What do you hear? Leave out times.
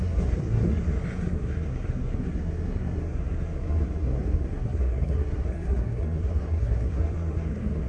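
Kanazawa Seaside Line driverless rubber-tyred guideway train running along its elevated track, heard from inside the car. A steady low rumble runs under a motor whine made of several tones.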